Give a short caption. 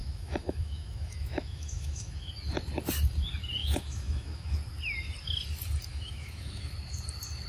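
Outdoor ambience: a few short bird chirps and a thin, steady high insect drone over a low rumble.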